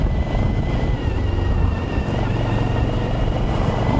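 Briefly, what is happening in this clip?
Motorcycle engine running under way.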